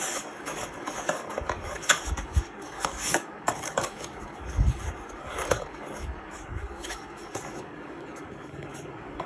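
Taped cardboard shipping box handled and pried open by hand: irregular rustling and scraping of cardboard with sharp little cracks and clicks.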